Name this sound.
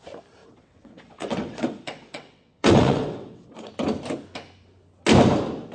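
car door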